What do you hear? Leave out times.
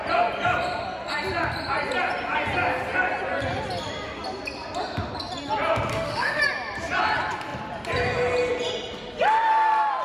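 Basketball game in a reverberant gym: a ball bouncing on the hardwood floor amid the echoing voices of players and spectators.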